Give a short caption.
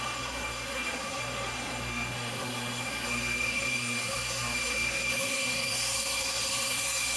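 Table saw running as a crosscut sled is pushed through.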